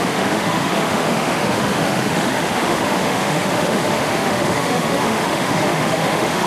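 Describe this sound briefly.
Mountain stream spilling over small rock ledges in low cascades: a steady rush and splash of running water.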